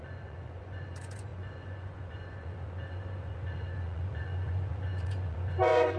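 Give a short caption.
Diesel switcher locomotive approaching and passing with a work train of gondolas and rail-loaded flatcars, its engine rumble building steadily as it nears.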